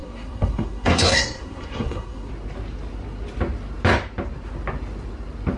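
Wooden spoon knocking and scraping against a ceramic mixing bowl while flour and liquid are stirred into a batter: a few separate knocks, the sharpest about three and a half seconds in.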